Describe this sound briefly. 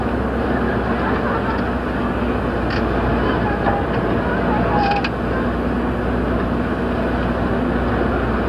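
Steady outdoor hiss and rumble with a low hum underneath and faint voices of spectators, as picked up by an old video camera's microphone.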